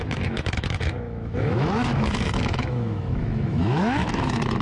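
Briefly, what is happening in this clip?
Lamborghini Huracan LP610-4's V10 and Audi S7 Sportback's twin-turbo V8, both on catless valved Fi Exhaust systems, revved again and again while standing still, each rev sweeping up in pitch and dropping back.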